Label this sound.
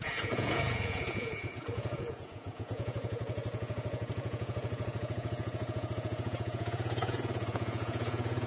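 motorcycle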